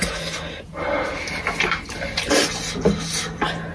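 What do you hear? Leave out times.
Two people eating extra-spicy instant ramen.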